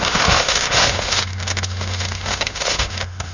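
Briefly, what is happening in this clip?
Clicks and knocks of a portable butane camping stove and a metal kettle being handled.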